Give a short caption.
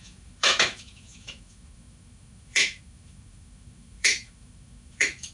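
Sharp, irregular clicks and snaps of a hand tool and metal fittings as old wire and hardware are stripped out of a metal chandelier.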